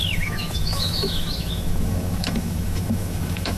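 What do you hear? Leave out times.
Wild birds chirping, in a few quick bunches of short falling calls, over a steady low hum.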